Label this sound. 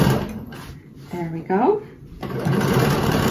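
sewing machine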